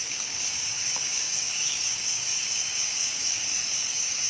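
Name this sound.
insects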